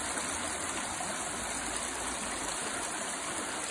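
Water of a small stream rushing steadily over stones: a faint, even wash of sound.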